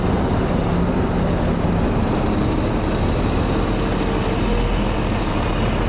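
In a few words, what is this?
bulldozer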